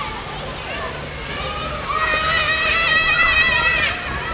Lorenzstraße, Karlsruhe, Deutschland - Kinderstimmen im künstlichen Nebel
Fog Sculpture #10731
Karlsruhe, Germany, 9 May 2019, 09:42